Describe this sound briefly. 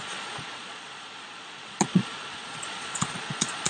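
Computer mouse and keyboard clicks: about a dozen short, sharp clicks at irregular intervals.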